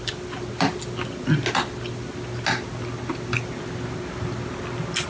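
Crispy fried KFC hot wing being torn apart and chewed: a handful of separate sharp crunches and crackles, faint overall.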